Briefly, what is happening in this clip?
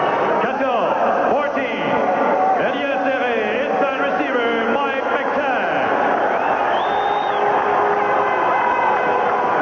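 Large stadium crowd of spectators, a steady dense babble of many voices.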